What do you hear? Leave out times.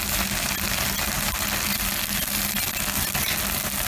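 Takoyaki batter balls sizzling in oil in a takoyaki plate: a steady crackling hiss.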